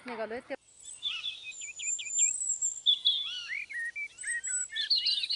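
Birds singing and chirping: a quick run of repeated short chirps, a thin high whistle held for about a second, then varied warbling calls that grow busier near the end.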